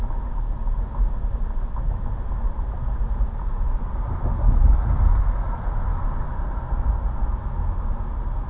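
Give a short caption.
A car moving at road speed, heard from inside the cabin.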